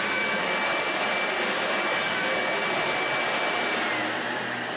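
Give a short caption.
Tineco Pure ONE S11 cordless stick vacuum running in max suction mode with its power brush head on carpet: a steady rush of air with a high motor whine.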